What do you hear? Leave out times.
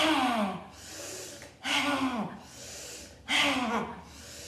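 A woman doing lion's breath (Simhasana) yoga breathing: five forceful open-mouthed exhalations with the tongue out, each a breathy "haaa" sliding down in pitch, with a quick breath in between.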